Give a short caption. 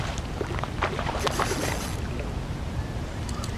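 A hooked fish thrashing at the surface close to the bank, making water splash.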